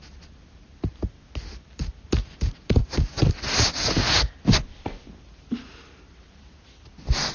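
Handling noise on a phone held close to the face: a run of knocks and taps with a breathy rush in the middle, the sharpest knock about four and a half seconds in, and another short breathy rush near the end.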